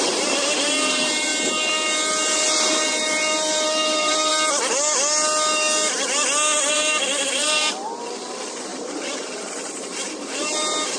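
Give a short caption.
An engine running at a steady speed.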